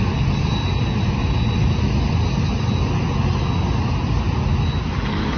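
An engine running steadily, a low rumble.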